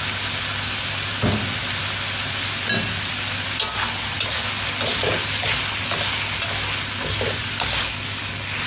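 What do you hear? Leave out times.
Sliced pork belly and vegetables sizzling steadily in a wok under a sweet-and-sour sauce.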